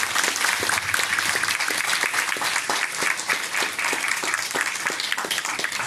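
Audience applauding: many hands clapping steadily, easing a little near the end.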